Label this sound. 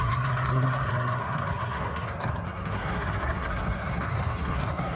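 outboard motor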